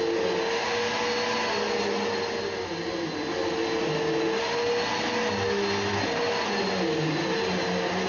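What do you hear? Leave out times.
Bissell PowerForce Helix bagless upright vacuum with an 8-amp motor, running steadily while vacuuming carpet.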